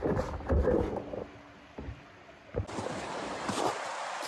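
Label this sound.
branches breaking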